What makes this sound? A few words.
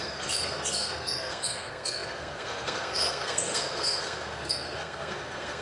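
milling machine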